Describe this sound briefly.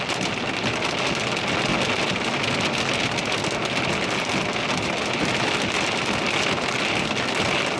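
Steady thunderstorm rain: an even hiss made of countless drops hitting a surface close to the microphone.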